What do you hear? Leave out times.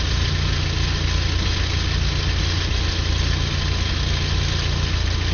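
Diesel engine idling steadily.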